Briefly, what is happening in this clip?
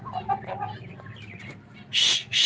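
Young Aseel chickens clucking and calling.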